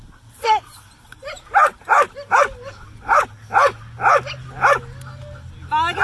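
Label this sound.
dog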